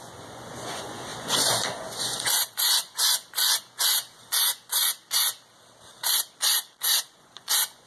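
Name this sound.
spray can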